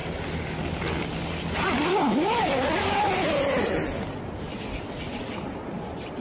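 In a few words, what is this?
zipper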